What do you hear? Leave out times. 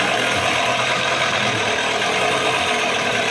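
An engine aboard a wooden fishing boat running steadily at idle, an even drone with no change in speed.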